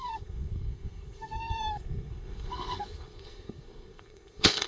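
A spaniel whining three times, each whine a short pitched rise and fall. About four and a half seconds in, a single shotgun shot, the loudest sound, with a trailing echo.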